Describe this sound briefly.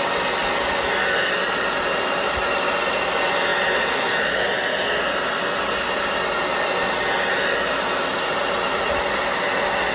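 Handheld hair dryer blowing steadily, spreading wet acrylic paint across a canvas.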